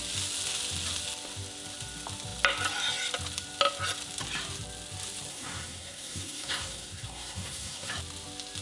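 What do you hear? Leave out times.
Bread cubes sizzling in hot oil in a nonstick frying pan, with a spatula scraping and knocking against the pan as they are stirred.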